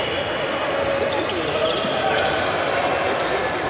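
A basketball bouncing on a hardwood court during play, with scattered sharp knocks over a murmur of voices in a large gym.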